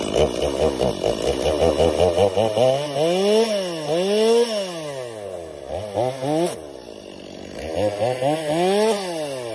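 Stihl MS250 45cc two-stroke chainsaw running, held at high throttle at first, then revved up and down repeatedly, the engine pitch rising and falling about once a second.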